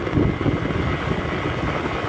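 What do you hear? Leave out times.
Window-type air conditioner running, its compressor and fan giving a steady hum with a high whine.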